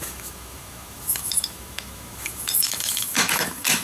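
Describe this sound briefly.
Wooden toy engine and tender with metal wheel axles and magnetic couplings, handled and turned over in the hands.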